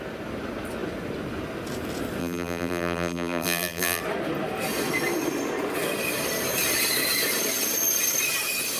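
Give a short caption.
SBB Ae 6/6 electric locomotive rolling past over the depot tracks.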